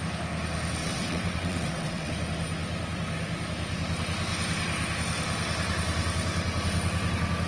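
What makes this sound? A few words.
diesel locomotive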